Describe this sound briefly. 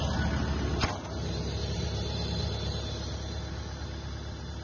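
Hitachi ZX130LCN-6 excavator's diesel engine idling steadily.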